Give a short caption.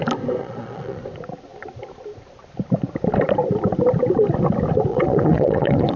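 Diver breathing through a scuba regulator underwater.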